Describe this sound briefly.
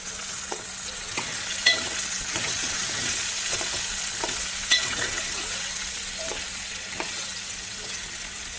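Chopped okra and green chillies sizzling as they fry in oil in a metal pan, stirred with a steel spoon that scrapes and clicks against the pan now and then.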